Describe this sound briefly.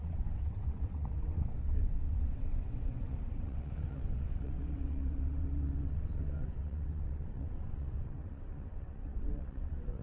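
Low, steady rumble of a car driving along a city street.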